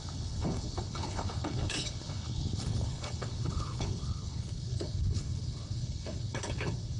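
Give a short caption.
Irregular metallic clinks and clicks of hand tools worked against a pickup truck's front suspension parts.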